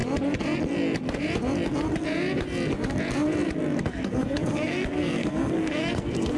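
Car engines being revved hard over and over, the pitch climbing and dropping about twice a second, with sharp pops scattered through it.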